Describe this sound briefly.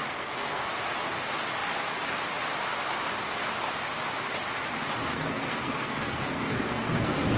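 Steady heavy rain falling, with water running and dripping off a corrugated roof edge.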